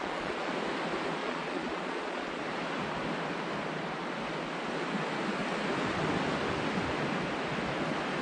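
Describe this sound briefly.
Small waves breaking and washing up a sandy beach, a steady surf hiss that rises and falls gently.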